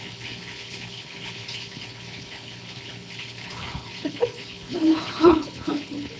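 Steady hiss of rain. About four and a half seconds in, a boy gives a few short, loud huffs and exclamations as he fans his open mouth over a hot bite of food.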